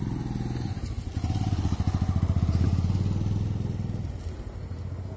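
An engine running close by with a low, fast pulsing note, growing louder to a peak in the middle and then easing off.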